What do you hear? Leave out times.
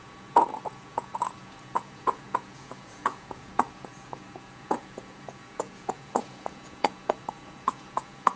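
Close-miked ASMR mouth pops and tongue clicks, made as an imitation of nature sounds.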